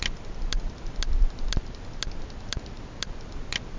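Computer mouse button clicked over and over at an even pace, about two clicks a second, eight in all, stepping a value down one notch per click.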